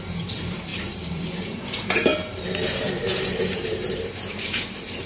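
Metal spatula scraping and clinking against the inside of an iron kadai as it is worked under a cooked rice-flour pancake to loosen it, in several short scrapes from about two seconds in.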